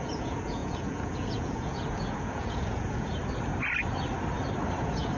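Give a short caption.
Sparrows chirping now and then: short, scattered high calls over a steady background hiss.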